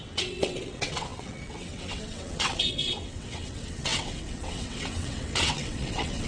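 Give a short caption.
Metal ladle clanging and scraping against a large iron wok while fried rice is stir-fried over a gas flame.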